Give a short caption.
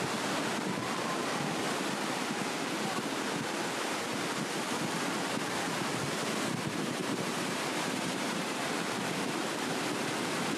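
Kali Gandaki river in flood: a fast, muddy torrent rushing with a dense, steady, unbroken noise of churning water.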